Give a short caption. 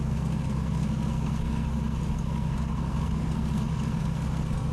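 Single-engine light aircraft's engine and propeller at takeoff power, a steady loud drone heard inside the cabin through the takeoff.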